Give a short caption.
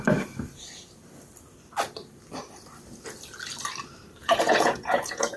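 Canned milk tea being poured from an aluminum can into a glass tumbler, with liquid splashing into the glass.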